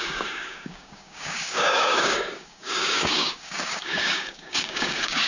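A run of short, breathy snorts and puffs, the loudest about one and a half seconds in, with small clicks between them.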